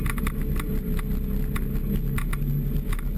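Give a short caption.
Off-road vehicle engine running steadily while driving along a snowy trail, with a steady whine over the engine's hum.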